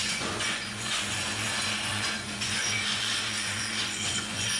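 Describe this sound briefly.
Factory floor noise: cast aluminium housings knocking and clinking against each other and the steel bench as they are handled, over a steady pulsing machine hum.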